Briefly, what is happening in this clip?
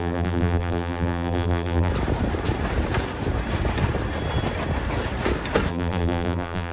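Passenger coaches of a steam-hauled train rolling along the track, heard from an open carriage verandah: a steady low rumble with irregular sharp clicks from the wheels.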